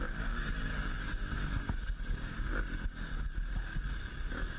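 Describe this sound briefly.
Off-road dirt bike engine heard from the rider's helmet camera, revving up and falling back again and again as the bike accelerates and backs off over the track. Short knocks from bumps and a steady rush of wind on the microphone run under it.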